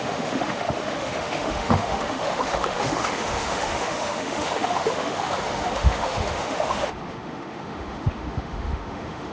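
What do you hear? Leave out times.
River water flowing steadily.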